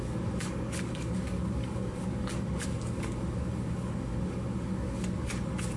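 A deck of tarot cards being shuffled by hand, the cards slapping against each other in scattered, irregular soft clicks.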